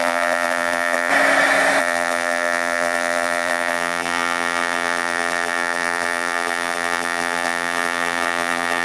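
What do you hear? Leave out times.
Embossing heat tool blowing steadily, its fan motor humming with a constant tone while it melts a layer of embossing powder.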